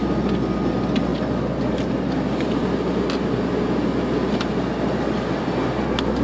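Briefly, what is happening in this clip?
Steady in-flight cabin noise of a passenger airliner: an even drone of engines and airflow with a low hum underneath, and a few light clicks scattered through it.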